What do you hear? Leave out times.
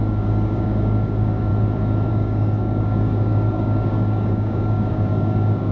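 Steady cabin drone of an Airbus A330-300 in flight, heard from a window seat: Rolls-Royce Trent 700 engine noise and airflow, with a strong low hum and a few fixed tones above it.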